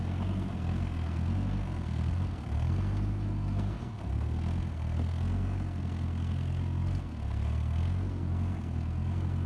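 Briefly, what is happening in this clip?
Kia Sportage 4x4's engine running at low revs while crawling over rough logging-trail debris, its note swelling and dipping as the throttle is worked. There are a couple of brief knocks.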